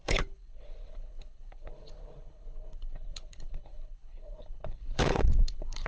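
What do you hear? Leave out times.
Action-camera handling noise as it is jostled against rock and a backpack.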